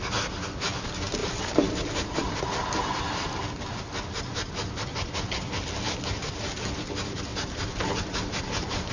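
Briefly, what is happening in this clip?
Raccoons scratching and rummaging: a continuous scratchy rustling made of many rapid clicks.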